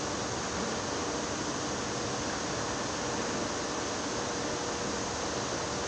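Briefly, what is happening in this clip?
Steady, even machinery noise, a hiss with a faint steady hum, running without change.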